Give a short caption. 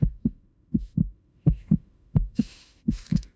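Heartbeat: paired low lub-dub thumps, evenly spaced at about 85 beats a minute, with short bursts of breathy hiss between some beats.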